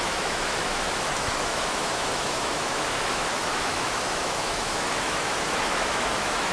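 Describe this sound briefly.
Steady, even rush of an underground river and waterfall flowing through a cave.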